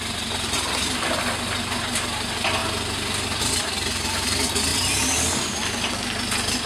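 Engine of a lifted 4x4 pickup rock crawling at low speed: a steady low rumble that rises briefly in a rev about five seconds in as it climbs over a boulder.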